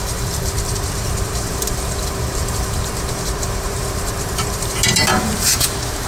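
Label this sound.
refrigerator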